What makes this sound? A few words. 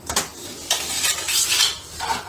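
paper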